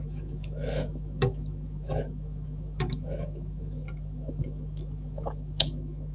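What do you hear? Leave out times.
Scattered sharp clicks and clinks of metal cutlery against a stainless steel pot as the last broth is scooped up.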